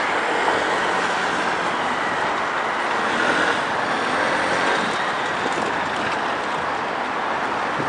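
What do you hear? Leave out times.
Steady road traffic noise: cars and other vehicles running through a city intersection, an even hum of engines and tyres with no single vehicle standing out.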